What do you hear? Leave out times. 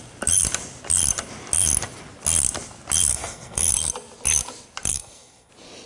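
Hand ratchet wrench clicking as water pump bolts are run down.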